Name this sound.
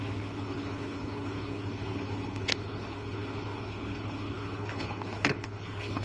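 motor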